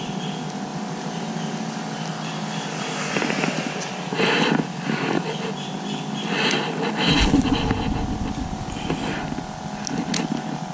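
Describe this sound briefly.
Road traffic crossing the bridge overhead.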